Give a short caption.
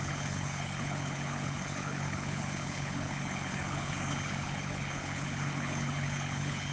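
Two Army Air Corps Apache attack helicopters running on the ground, their turboshaft engines and turning rotors giving a loud, steady thrum with a constant high-pitched turbine whine. The pitch and level do not change; the helicopters do not lift off.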